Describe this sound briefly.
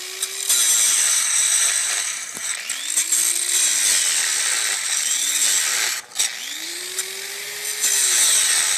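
Ryobi angle grinder cutting through a bike lock: a loud, high-pitched grinding screech, with the motor's pitch sagging and recovering again and again as the disc bites into the metal.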